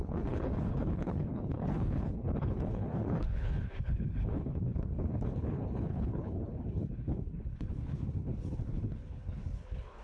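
Wind blowing across the microphone outdoors: a loud low rumble with frequent crackles.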